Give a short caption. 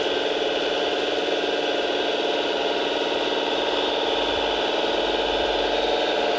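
Scale RC Bobcat T770 compact track loader model running: a steady engine drone.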